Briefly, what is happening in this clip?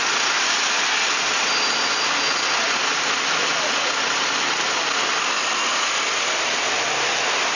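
Heavy rain hissing steadily on the road, with a bus engine and tyres on wet tarmac as the bus passes.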